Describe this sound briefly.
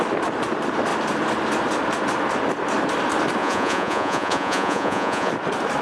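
Steady road and wind noise from a moving vehicle, with a fast, even clatter of clicks running through it.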